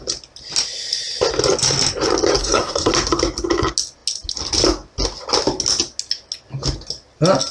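Plastic ballpoint pens clattering and rattling against each other and the cardboard box as they are handled and pulled out in bunches, with some brief vocal sounds from the person handling them. The word "voilà" comes near the end.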